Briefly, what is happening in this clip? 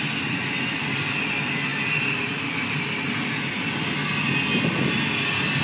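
Double-stack intermodal well cars rolling past close by.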